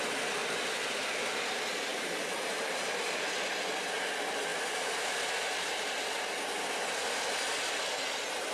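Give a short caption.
Passenger coaches rolling past behind a departing Newag Griffin EU160 electric locomotive: a steady rush and rumble of wheels on rail, with some clickety-clack.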